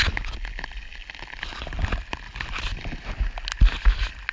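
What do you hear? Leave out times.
Rain falling on open water.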